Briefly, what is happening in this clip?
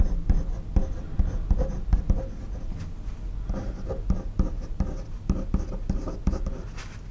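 Pencil writing on paper: quick scratchy strokes in runs, broken by short pauses between words.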